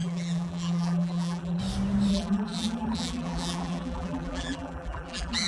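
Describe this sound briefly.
Nanday parakeets chattering: short, harsh screeching calls at scattered intervals.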